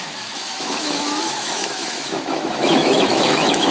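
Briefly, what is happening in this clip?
Radio-controlled scale rock crawler's electric motor and geared drivetrain whirring as it crawls up a loose dirt slope.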